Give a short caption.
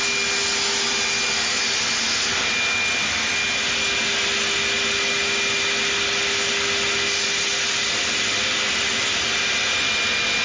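CNC stair routing machine's router spindle cutting a stair profile into a wooden board: a loud, steady whine over a rush of cutting noise, with the hiss of the cut shifting a few times as the head moves.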